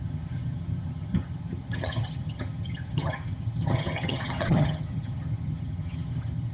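Steady low hum with a series of light knocks and rustles, then one sharp knock about four and a half seconds in.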